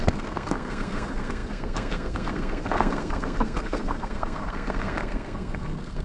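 Mountain bike, a Commencal Meta TR, ridden fast down a rough bike-park trail: a steady rush of wind on the microphone and tyres on dirt, with a constant stream of rattles and sharp knocks from the bike over bumps.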